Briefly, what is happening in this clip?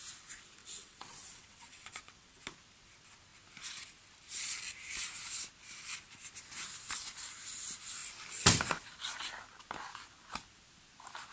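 Handling of a smartphone's cardboard retail box and paper leaflets: intermittent rustling, scraping and crinkling, with several sharp clicks and knocks.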